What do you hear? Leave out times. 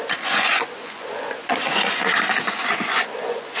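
A hand trowel scraping and smoothing wet concrete against a concrete-block wall, in short strokes with pauses between them.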